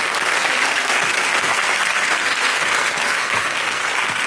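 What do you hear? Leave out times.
Audience applauding steadily.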